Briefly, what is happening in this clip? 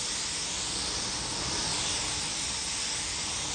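Gravity-feed paint spray gun hissing steadily as compressed air at about 2 bar atomises primer, with small brief dips in level between passes.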